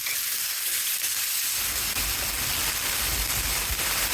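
Sausages sizzling on a wire grill over a wood fire: a steady hiss with scattered crackles that grows louder about two seconds in, joined by a low rumble.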